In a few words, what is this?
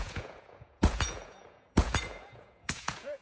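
gunshot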